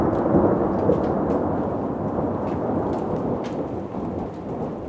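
Thunder rumbling after a lightning flash, loudest about the first second and slowly fading, over steady rain with scattered sharp ticks of drops striking.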